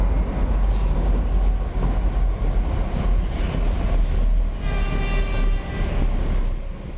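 Subway train moving past the platform with a steady low rumble. A ringing, many-toned squeal or horn-like tone joins for about a second, some four and a half seconds in. The sound fades out just before the end.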